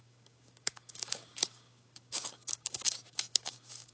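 A small paper-like care tag being handled and tugged between the fingers, giving a quick, faint string of crinkles and crackles.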